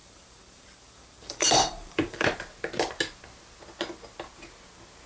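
Metal clinks and taps as the brass valve housing of a pressure-washer trigger gun and small hand tools are handled while a tight pin is worked out of the housing. One sharp knock about a second in, then a string of lighter clinks.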